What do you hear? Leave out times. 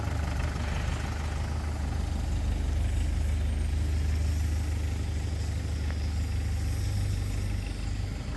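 An engine idling with a steady low hum.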